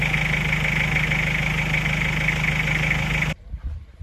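Steady mechanical hum of a small camera drone's motors and propellers in flight, a low hum with a higher whine over it, cutting off suddenly near the end.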